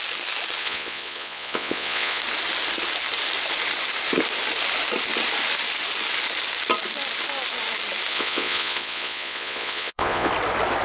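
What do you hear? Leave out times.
Chopped vegetables and shrimp sizzling as they are stir-fried in a large metal wok and stirred with a spatula, with a river's flowing water behind.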